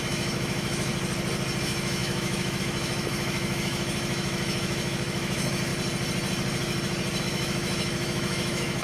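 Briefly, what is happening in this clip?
An engine idling steadily.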